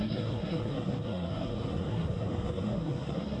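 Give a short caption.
Robinson R22 helicopter in flight, heard from inside the cabin: the engine and rotor drone steadily throughout.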